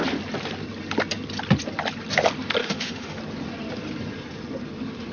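Water sloshing and splashing around a fishing boat, with a few sharp knocks and clatters on board in the first half.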